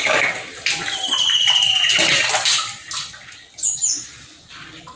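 Water from a garden hose flushing through a motorcycle radiator and splashing down into a bucket of water, strong at first, easing off in the middle, then picking up again near the end. A high trilled whistle sounds over it about half a second in and again at the end.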